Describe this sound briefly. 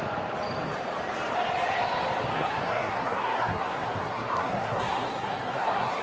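A basketball bouncing on an indoor court a few times, over steady, indistinct crowd chatter in a large gym.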